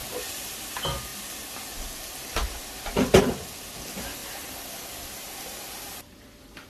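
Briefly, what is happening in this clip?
Gulgula (sweet fritter) batter being spooned into hot oil, the oil sizzling steadily, with the spoon clinking and knocking against the bowl and pan several times.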